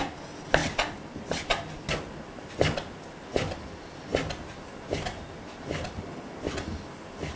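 Kitchen knife cutting a rolled-up sheet of fresh pasta dough into very thin strands: quick, even strokes, each a soft knock of the blade on the board, about one or two a second, some in quick pairs.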